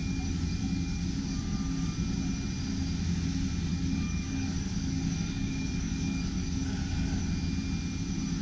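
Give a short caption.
Matsuura LX-160 five-axis CNC milling machine running a cut in simultaneous five-axis motion with flood coolant spraying inside the enclosure. The noise is steady and unbroken, with a steady high whine over a low hum.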